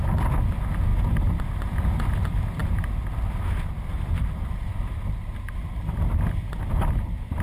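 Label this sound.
wind noise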